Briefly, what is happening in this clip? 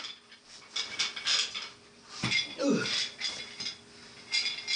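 Metal tools and bicycle wheel parts clinking, knocking and scraping while a tire is worked on by hand.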